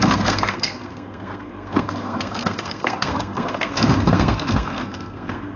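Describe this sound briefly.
Refrigerator door ice dispenser set to crushed ice, dropping chunks of ice into a glass: the ice clatters and clinks against the glass in several bursts, with quieter pauses between.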